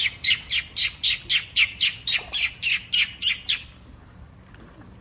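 A bird calling a rapid, even series of short, sharp, high notes, each dropping in pitch, about four a second, stopping about three and a half seconds in.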